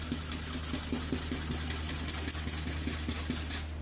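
Felt-tip marker scribbling back and forth on paper to colour in an area, in quick scratchy strokes of about five a second that stop just before the end.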